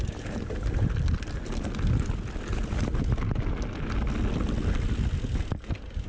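Mountain bike riding down a dirt trail: tyres rumbling over the ground, the bike rattling with scattered sharp clicks, and wind noise on the microphone.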